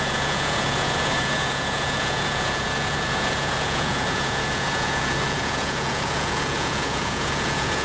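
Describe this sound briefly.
Tour helicopter in flight, heard from inside the cabin: the turbine engine and rotor give a loud, steady drone with a low hum and a constant high whine.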